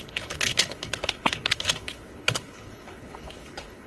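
Typing on a computer keyboard: a quick run of key clicks for about two seconds, a single click about half a second later, then only a few faint clicks.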